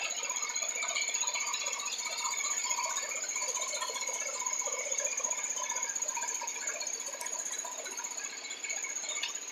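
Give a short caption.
The 19 HP V-twin engine of a Hayter Heritage 19/42 ride-on mower running steadily, with a steady high whine over the engine note.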